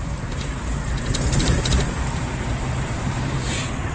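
A 4WD's engine and road noise heard from inside the cab while driving: a steady low rumble, with a brief run of faint ticks about one and a half seconds in.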